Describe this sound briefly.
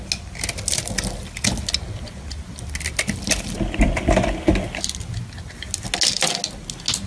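Utility knife blade cutting and shaving into a dry, crumbly bar of soap: crisp scraping and crunching in irregular bursts as curls and flakes break away.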